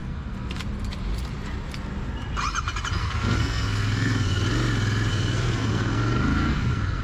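Motorcycle engine running, getting louder from about three seconds in, its pitch wavering and rising, after a few clicks.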